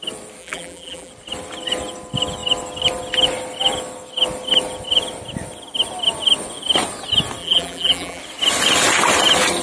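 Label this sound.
animal call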